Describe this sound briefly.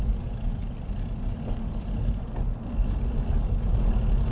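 Steady low rumble of wind buffeting the microphone and tyres rolling on the path as a bicycle rides along.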